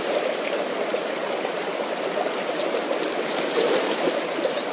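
River water running steadily, an even rush with no sharp events.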